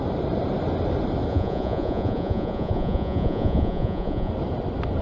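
Ocean surf surging and washing over a rock ledge: a steady rush of water and foam.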